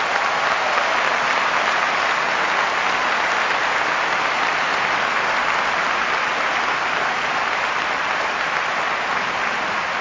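A large crowd applauding, swelling in at the start and then holding steady.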